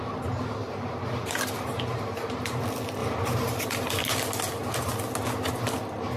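Paper seed packet being torn open and handled: a run of crisp crinkles and small clicks, densest about four seconds in, over a steady low hum.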